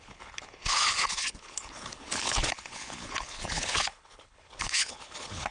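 A dog rolling on its back in dry leaf litter: leaves crunching and crackling and its harness-mounted camera scraping against the ground, in irregular bursts.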